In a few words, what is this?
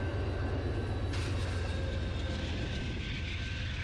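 train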